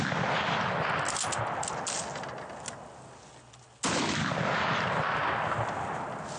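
Two shots from a scoped Mosin-Nagant bolt-action rifle in 7.62x54R, about four seconds apart, each report rolling away and fading over about three seconds. Short sharp clacks follow each shot as the bolt is worked.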